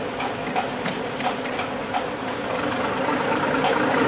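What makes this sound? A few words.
diesel locomotive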